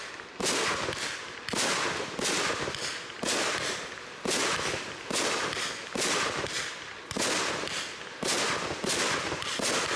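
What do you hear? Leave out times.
Aerial fireworks firing in quick succession.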